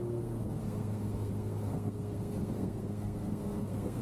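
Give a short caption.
Outboard motor of an inflatable boat running steadily at speed.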